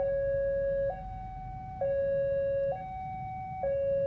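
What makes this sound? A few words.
crossing alarm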